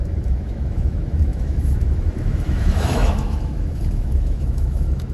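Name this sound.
car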